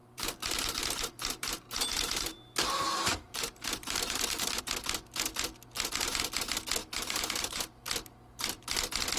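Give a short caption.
Mechanical typewriter being typed on: runs of rapid key strikes broken by short pauses.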